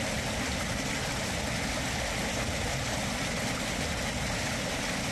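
Small rocky stream running steadily: an even rush of flowing water.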